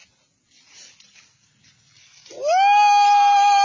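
A loud, long cry in a person's voice, starting about two and a half seconds in, rising in pitch and then held on one steady note.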